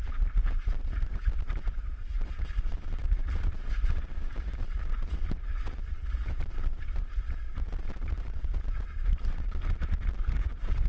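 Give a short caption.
Wind buffeting a GoPro's microphone as a mountain bike rides a rough, rutted ATV trail, a steady heavy rumble with frequent knocks and rattles from the bike jolting over bumps.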